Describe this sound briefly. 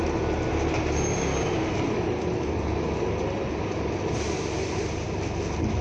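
Cabin ride noise of a Scania N230UD Alexander Dennis Enviro 400 double-decker bus on the move: the diesel engine's low drone under rattles from the body panels and fittings.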